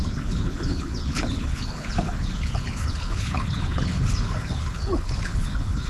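Small birds chirping and singing, many short high notes, over a steady low rush of flowing river water.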